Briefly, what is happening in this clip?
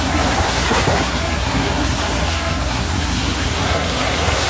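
Gentle surf washing on a calm Gulf beach with wind on the microphone, a steady even rush of noise. A faint steady low hum runs underneath throughout.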